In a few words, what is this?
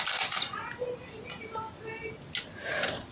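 toy claw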